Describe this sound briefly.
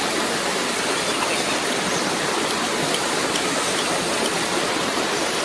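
Steady rushing of a flowing river.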